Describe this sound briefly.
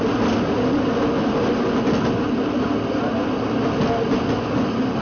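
Engine of the rail vehicle running steadily as it travels along the track, with a few sharp clicks now and then.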